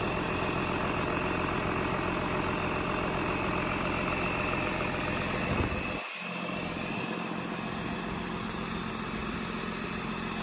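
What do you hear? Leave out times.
2017 Hino J08E-WU 7.7-litre turbocharged inline-six diesel engine idling steadily, with a thin high whine over the engine sound.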